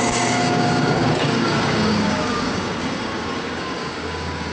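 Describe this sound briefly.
Laguna Tools 16HD bandsaw cutting a taper along a wooden table-leg blank: a steady, loud saw noise that starts abruptly.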